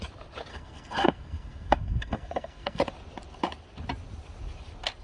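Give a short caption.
Handling noises in a cardboard shipping box: scattered short knocks and taps of a plastic battery pack and mower parts being moved and set down, with some rubbing against cardboard.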